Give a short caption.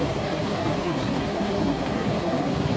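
Helicopter in flight heard from inside the cabin: a loud, steady roar of rotor, turbine and airflow with steady whining tones on top.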